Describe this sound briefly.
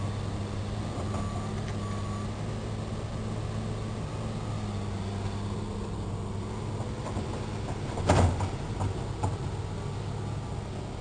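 Tracked hydraulic excavator's diesel engine running steadily as it digs a ditch.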